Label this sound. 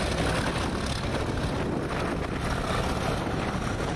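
diesel locomotive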